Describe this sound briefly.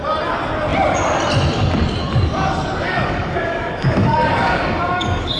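A basketball being dribbled on a hardwood court, repeated bounces, mixed with players' and spectators' voices, all echoing in a large sports hall.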